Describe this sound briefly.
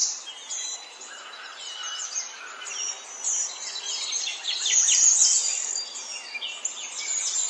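Small birds chirping and twittering in a dense, high-pitched chorus.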